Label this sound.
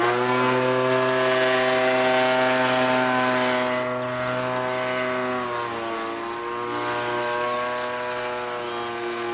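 model airplane engine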